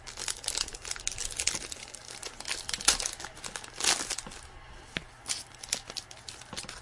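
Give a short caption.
Foil wrapper of a 2018 Tier One baseball card pack crinkling and tearing as it is opened by hand: a run of crackles.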